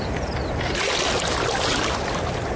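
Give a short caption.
A small boat moving through water.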